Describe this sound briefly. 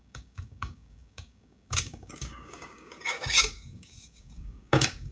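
Hard 3D-printed plastic rod parts clicking and scraping against each other as a small spacer is forced into a rod section.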